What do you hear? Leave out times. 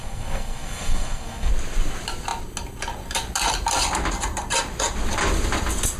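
Metal lid and screw band being fitted and turned onto a glass quart canning jar, with many small clicks and scrapes.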